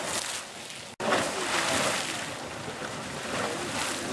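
Super Frying Pan Geyser erupting: hot water bursting and splashing out of its vent in uneven surges, with a short break in the sound about a second in.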